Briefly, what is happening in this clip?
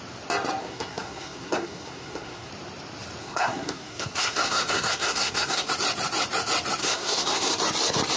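Onion being grated on a stainless steel box grater: quick, rhythmic rasping strokes in two long runs with a short pause between them.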